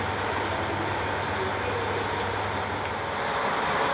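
JR Hokkaido KiHa 40 diesel railcar idling steadily as it stands at the station, a constant low engine hum that grows a little louder near the end.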